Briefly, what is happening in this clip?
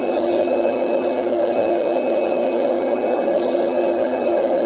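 Radio-controlled Kobelco model excavator running while it digs, a steady hum of several held tones.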